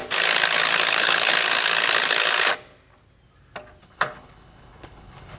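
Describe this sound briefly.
Cordless 3/8-inch impact wrench hammering bolts loose on a backhoe's hydraulic hose keeper blocks. It runs in bursts.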